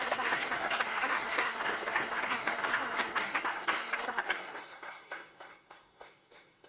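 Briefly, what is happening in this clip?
Audience applauding.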